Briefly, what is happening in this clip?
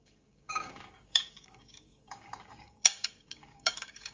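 Kitchen utensils and dishes clinking.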